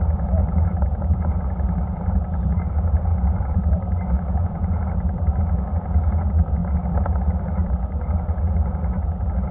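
Steady wind rumble on the microphone of a camera mounted on a moving bicycle, with the noise of the bike rolling along an asphalt road.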